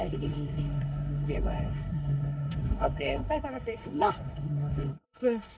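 Voices talking over a steady low motor hum with a rumble beneath it, which cuts off abruptly about five seconds in.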